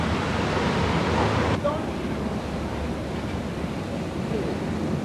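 Steady noise of city street traffic. About one and a half seconds in it cuts abruptly to a duller, slightly quieter noise.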